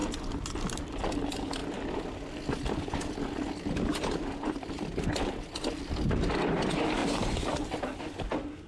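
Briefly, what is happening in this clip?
Mountain bike riding fast down a dirt singletrack trail: tyres rolling over dirt and roots, with the chain and frame rattling and knocking over bumps.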